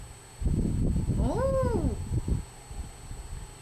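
One short pitched call that rises and falls, about one and a half seconds in, over a couple of seconds of low rumbling noise.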